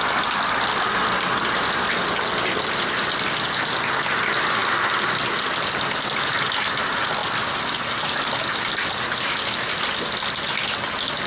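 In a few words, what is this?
rain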